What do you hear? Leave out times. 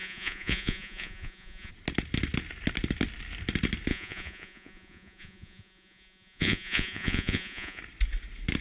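Fireworks display firing.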